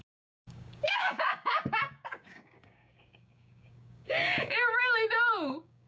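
A woman laughing in a quick run of short bursts, then a long drawn-out vocal sound that falls in pitch near the end.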